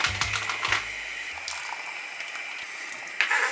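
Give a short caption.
Water boiling in a saucepan with a steady hiss.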